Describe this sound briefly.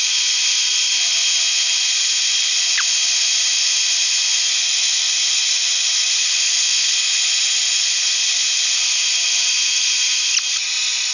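Milling machine running an end mill through a metal block under flood coolant, a steady high-pitched whine and hiss.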